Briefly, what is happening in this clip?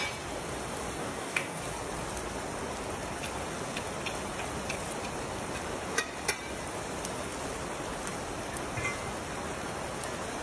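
A large batch of carrots frying in oil in a huge plov cauldron, a steady dense sizzle.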